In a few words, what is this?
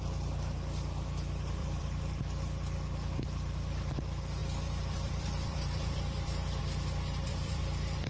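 engine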